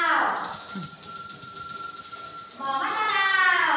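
A small bell ringing with a steady, high, clear tone for about three seconds, then fading as voices come in near the end; voices are also heard at the very start.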